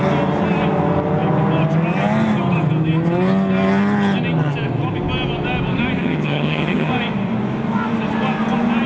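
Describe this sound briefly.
Engines of a pack of hot rod racing cars running around a shale oval, several engine notes overlapping and rising and falling as the drivers rev and lift.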